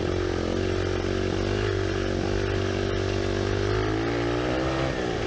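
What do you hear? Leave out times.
SSR 125cc pit bike's single-cylinder four-stroke engine running hard under way. The revs climb and drop again and again as the throttle is worked.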